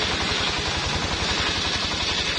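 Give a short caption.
Engine-driven circular sawmill running under load: the engine chugs with a fast, even beat under a high whine from the spinning saw blade.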